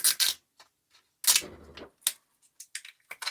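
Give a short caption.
Clear protective plastic film being peeled off a graphics card's plastic fan shroud: intermittent crackling and crinkling in short clusters, with a few soft knocks as the card is handled.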